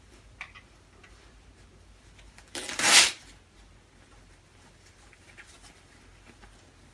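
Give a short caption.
Quilted down jacket's fabric being ripped and pulled apart by hand: about eight short tearing sounds spread out, with quiet between them.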